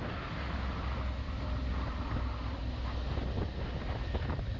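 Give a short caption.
Wind buffeting a motorcycle-mounted camera's microphone over the low, steady rumble of the motorcycle's engine while riding, with scattered short crackles of wind on the mic.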